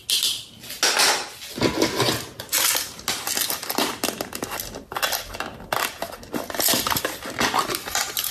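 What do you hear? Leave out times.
Hands handling plastic makeup cases and slime: clicks and knocks of plastic compacts being opened and tipped out, with crinkling and scraping.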